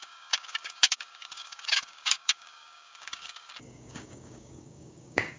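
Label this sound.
handled objects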